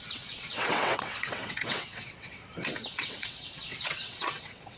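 A small hand digging tool scraping and knocking into hard, dry soil and crunching leaf litter: a gritty scrape about a second in, then a few sharp clicks. Faint bird chirping carries on behind.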